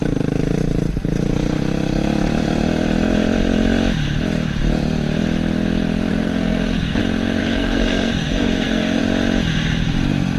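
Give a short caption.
Yamaha YZ250F dirt bike's single-cylinder four-stroke engine heard on board under way. It revs up and drops back again and again as the rider shifts through the gears.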